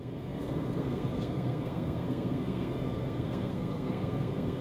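Steady cabin rumble inside an Embraer E190 on the ground, its GE CF34 turbofans at idle together with the rush of cabin air, with a thin steady whine over it. The sound drops away for a moment at the very start and builds back within about half a second.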